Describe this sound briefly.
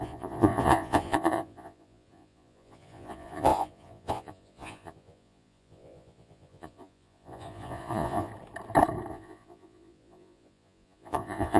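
Rustling and handling noise from a rifle-mounted camera as an airsoft sniper rifle is carried and shifted through dry leaf litter and brush, with scattered clicks and knocks. It stops and starts.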